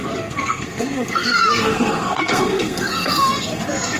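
High-pitched voices, children's among them, calling in the background, with two sharp metallic clicks, about halfway through and about a second later, from the long metal ladle knocking against the big biryani pot.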